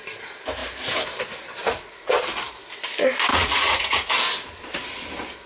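Handling clatter of an insulated metal water bottle: a few separate knocks and rattles, the loudest a little past the middle, called "so loud".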